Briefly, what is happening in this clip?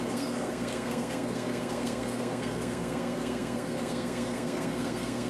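Reef aquarium's pumps and water circulation: steady running water over a constant low hum.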